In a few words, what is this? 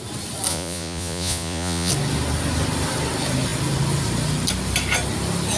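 vehicle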